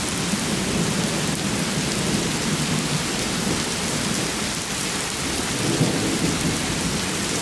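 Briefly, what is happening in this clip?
Steady rain falling on pavement.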